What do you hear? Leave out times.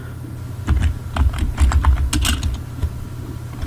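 Typing on a computer keyboard.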